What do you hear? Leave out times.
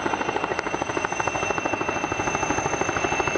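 Mi-2 helicopter's twin turboshaft engines and main rotor running as it comes in low, hovers and sets down, growing louder.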